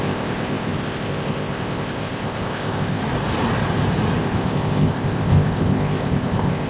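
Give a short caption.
Ocean surf washing onto a rocky shore.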